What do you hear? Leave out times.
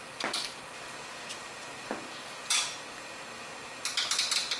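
A paintbrush clicking and clinking against a hard palette as watercolor paint is mixed.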